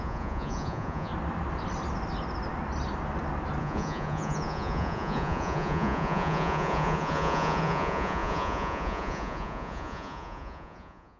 straßenatmo, vogelgesang, straßenbahn, autos
Baden-Württemberg, Deutschland